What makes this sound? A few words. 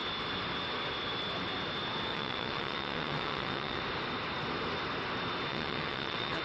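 jet engine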